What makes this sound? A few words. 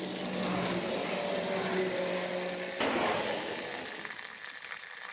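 coolant draining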